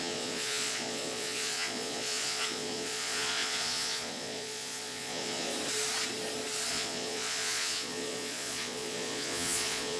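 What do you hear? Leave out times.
Vacuum cleaner running, its hose nozzle drawn back and forth over fabric sofa cushions to suck up dog hair. A steady whine runs throughout, with a hiss that swells and fades as the nozzle moves over the upholstery.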